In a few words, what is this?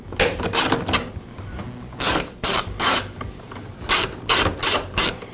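ratchet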